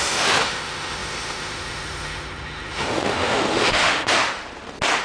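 Small ground fireworks going off: smoke bombs hissing as they pour out smoke, and a toy tank firework spraying sparks. It ends in three sharp pops near the end, the last one the loudest.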